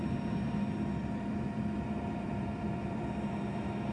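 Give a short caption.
Helicopter cabin noise in flight: a loud, steady drone of engines and rotor with several constant whining tones that never change in pitch.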